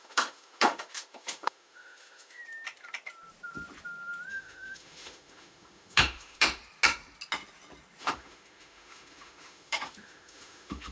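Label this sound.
knocks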